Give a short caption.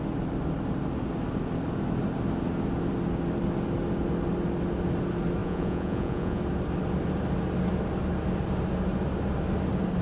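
BMW E36 316i Compact's M43 1.6-litre four-cylinder running on LPG and accelerating hard on the motorway from about 95 to 150 km/h, heard from inside the cabin with road and wind noise.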